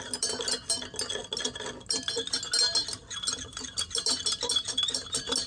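Stirrers clinking rapidly and irregularly against glass beakers of water as several substances are stirred in to dissolve, with a faint glassy ring.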